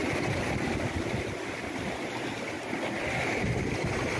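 Sea waves washing with a steady rush of water, with irregular wind gusts rumbling on the microphone.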